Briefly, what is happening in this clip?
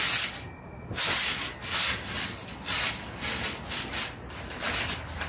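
A person bouncing on a backyard trampoline.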